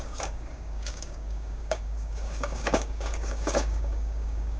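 Small handling noises as a drone's accessories are lifted from their box: a few light clicks and rustles of a small flight battery, its charger lead and the packaging, spaced out over a steady low hum.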